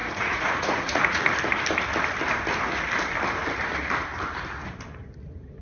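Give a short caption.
Audience applauding.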